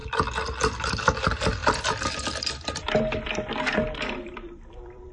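A stirrer swirled through vinegar and popcorn kernels in a tall glass: rapid clicking and rattling of kernels and stirrer against the glass with sloshing liquid, dying away about four and a half seconds in.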